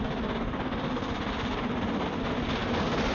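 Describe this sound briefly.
GWR Castle class 4-6-0 steam locomotive running at speed with a full train of coaches, its exhaust and wheels on the rails filling the sound.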